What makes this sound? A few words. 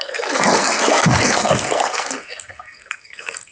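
canoe paddle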